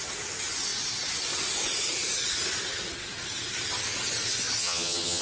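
Aerosol spray paint can spraying in long strokes: a steady, high-pitched hiss that swells and dips as the can moves.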